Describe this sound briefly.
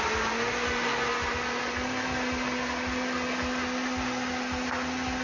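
Compact countertop blender blending a thick smoothie of frozen banana, ice, spinach and almond milk.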